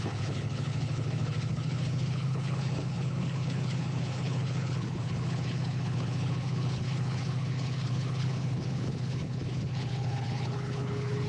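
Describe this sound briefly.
Class 68 diesel locomotive's Caterpillar V16 engine running with a steady low drone, heard from inside a hauled passenger coach.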